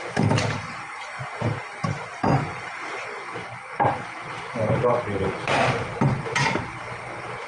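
Meat cleaver chopping chicken on a wooden chopping board: half a dozen sharp chops at uneven intervals, the loudest about five and a half seconds in.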